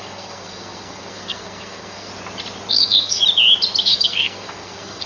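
A small songbird sings one quick, jumbled warble of many short high notes, lasting about a second and a half and starting about two and a half seconds in. Fainter chirps from other birds and a low steady hum lie underneath.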